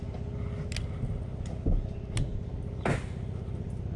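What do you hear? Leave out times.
Small boat engine running steadily with a low, even hum, with a few sharp knocks and clicks scattered through it.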